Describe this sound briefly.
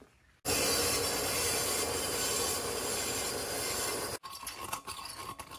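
Power saw cutting in two loud runs.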